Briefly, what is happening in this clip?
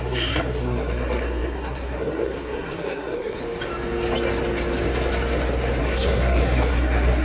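Liebherr R 936 tracked excavator working: diesel engine running under a steady hydraulic whine, with the clatter of its tracks as it travels and a few sharp clanks.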